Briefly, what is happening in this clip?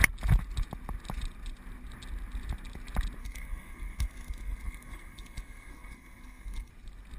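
Mountain bike descending a rocky dirt trail at speed: the bike rattles and its tyres run over loose stones, with a constant low rumble and frequent sharp knocks from hits on rocks.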